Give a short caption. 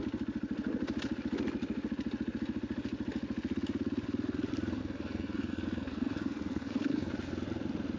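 KTM 500 EXC dirt bike's single-cylinder four-stroke engine running under way on a rough trail, the revs rising and falling with the throttle, with occasional knocks and clatter from the bike over the ground. The clutch is hot and dragging a little, so the bike is accelerating poorly.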